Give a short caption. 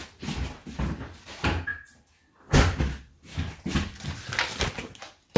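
Knocks, rustling and clatter of plastic meat trays and paper packaging being handled and dropped into a kitchen bin.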